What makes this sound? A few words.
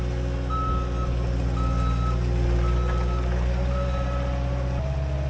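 track loader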